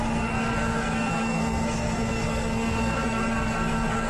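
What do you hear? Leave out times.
Handheld hot air gun blowing steadily, its fan motor giving a constant whine under the rush of air, heating a phone's front glass to soften the adhesive for removal.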